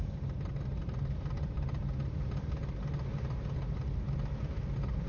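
Nissan Sentra four-cylinder engine idling steadily at about 760 rpm, heard from inside the cabin. The mechanic blames the car's unstable idle on cam timing that has slipped, pointing to a timing-chain fault.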